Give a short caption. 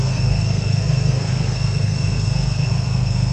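Steady, high-pitched drone of insects, such as crickets or cicadas, in the forest.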